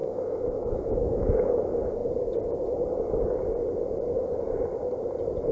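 Wind on an outdoor microphone: a steady rushing noise with low rumbling gusts about one and a half and three and a half seconds in.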